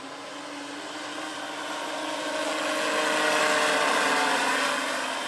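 Electric motor and main and tail rotors of a large-scale electric RC model AS-350 Ecureuil helicopter (2.5 m rotor) flying past: a steady hum and whine that swells to its loudest about three seconds in and then fades as it moves away.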